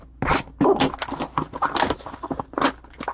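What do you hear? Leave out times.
Cardboard trading-card hobby box torn open and its foil packs handled.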